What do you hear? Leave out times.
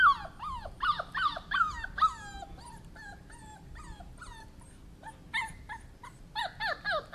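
Puppy whimpering.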